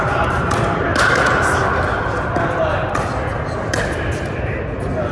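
Pickleball paddles striking a plastic ball during a rally, sharp pops about a second or so apart, over indistinct background voices.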